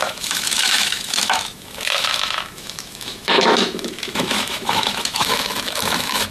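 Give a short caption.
Small stones and gravel being handled and pressed into place by hand, giving dense irregular crunching, clicking and scraping.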